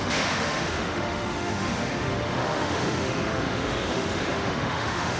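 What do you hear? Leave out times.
Steady background din of a large gym, an even noise with no clear tone.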